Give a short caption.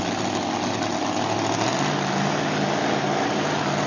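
Supercharged engines of super modified two-wheel-drive pulling trucks.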